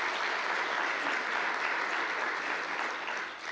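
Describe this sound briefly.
Audience applauding.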